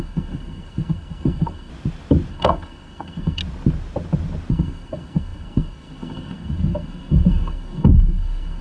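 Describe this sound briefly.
Irregular knocks, thumps and rustling as a landing net, fish grip and a freshly caught fluke are handled against a plastic kayak.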